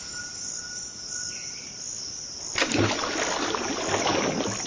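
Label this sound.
splash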